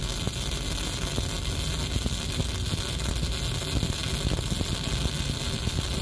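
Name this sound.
welding arc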